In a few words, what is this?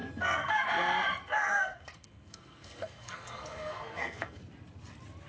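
rooster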